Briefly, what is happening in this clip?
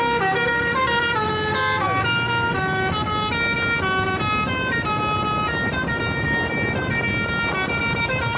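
Basuri telolet bus horns playing a fast, reedy tune.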